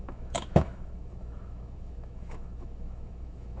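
Two sharp clicks in quick succession in the first second, the second the louder: a plastic brush cap being set back onto a small glass bottle. A few faint ticks follow.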